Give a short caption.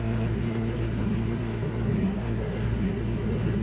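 Motorboat engine running steadily, heard from on board.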